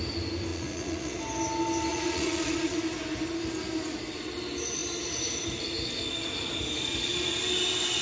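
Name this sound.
train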